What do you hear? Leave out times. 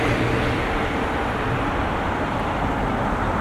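Road traffic on a village street.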